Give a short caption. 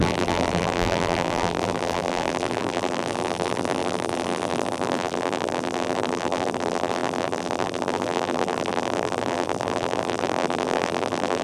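River current flowing, a steady even rush of water noise.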